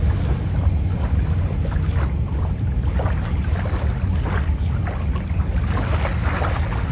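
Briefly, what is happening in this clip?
Wind buffeting the microphone outdoors: a steady, fluctuating low rumble with no distinct events.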